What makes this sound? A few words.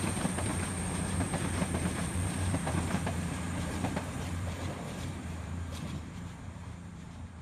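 diesel train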